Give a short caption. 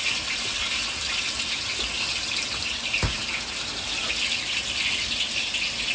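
Minced garlic sizzling and frying in hot oil in a wok.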